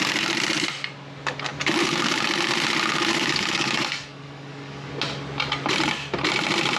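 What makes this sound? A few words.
air wrench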